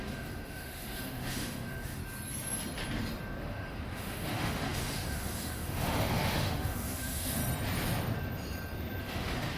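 Union Pacific double-stack intermodal container cars rolling past at speed: a steady loud rumble of steel wheels on rail that surges every second or two, with thin high squealing tones at times.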